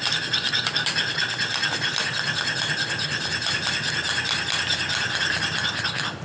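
Metal spoon stirring a little thin dressing in a small ceramic bowl, scraping around the inside with irregular light clinks against the sides; the stirring stops near the end.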